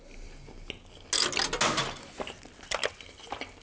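Butter naan being torn apart by hand: a crackly rip about one and a half seconds in, then a few short crisp snaps of the bread.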